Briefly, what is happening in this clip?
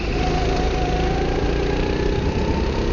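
Go-kart engine heard from the driver's seat.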